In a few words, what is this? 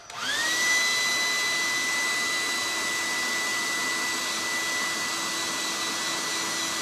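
hair dryer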